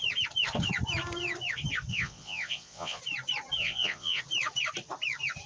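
A young Aseel chicken peeping over and over, short calls that fall in pitch, several a second. A few soft handling thumps come about half a second in.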